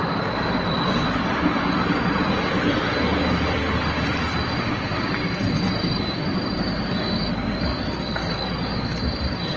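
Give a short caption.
Steady outdoor ambient noise: an even rushing hiss with a thin, high, steady tone above it.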